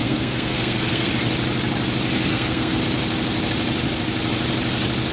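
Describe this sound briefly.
Motorboat engine running steadily at an even, unchanging pitch.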